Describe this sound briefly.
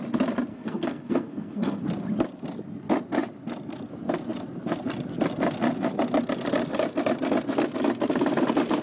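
Summer bobsleigh sled rattling and rumbling down its metal trough track, with dense clicking over a steady rumble.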